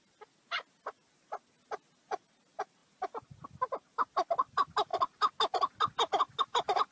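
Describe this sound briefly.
Partridge calling.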